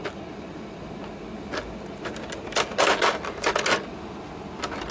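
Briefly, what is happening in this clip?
Clear plastic blister tray crackling and clicking as an action figure and its parts are worked out of it.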